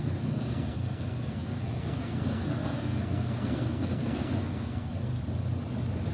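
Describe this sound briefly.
Strong wind buffeting the microphone over a rough, choppy sea, with waves washing and slapping against a harbour pier. A steady low hum runs underneath.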